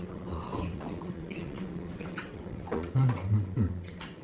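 Close-up mouth sounds of people eating burritos: chewing and lip-smacking with small wet clicks. A short low hum-like vocal murmur comes about three seconds in, over a steady low background hum.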